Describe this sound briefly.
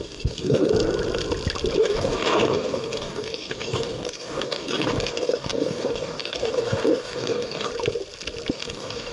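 Underwater sound picked up by a camera below the surface: a continuous wash of moving water and bubbling.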